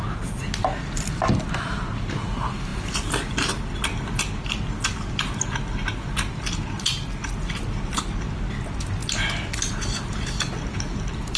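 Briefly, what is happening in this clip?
Close-miked eating of spicy seafood: chewing with a run of small sharp clicks and crunches, over a steady low hum.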